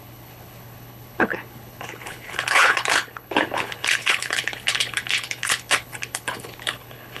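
Crinkling of mystery-pin blind-box packaging being opened by hand: a quick irregular run of crackles that starts about a second in and is loudest about two and a half seconds in.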